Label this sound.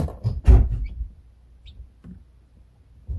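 chick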